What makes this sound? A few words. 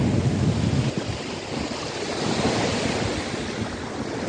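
ocean waves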